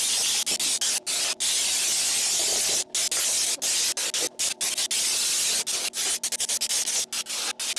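Compressed-air spray gun hissing as it sprays stone-chip coating into a car's wheel arch. The hiss is loud and steady, broken by brief gaps several times.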